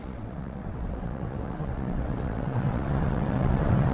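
A low, engine-like rumble that grows steadily louder.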